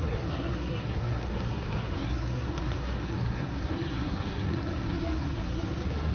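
Steady machine hum, engine-like, with a low rumble under an unchanging drone.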